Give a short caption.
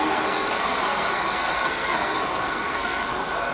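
Electric commuter trains running through the station.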